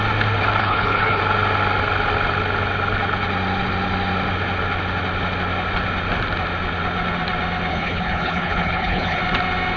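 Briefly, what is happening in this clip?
Motorcycle engine running steadily at road speed, under a steady rush of wind and road noise.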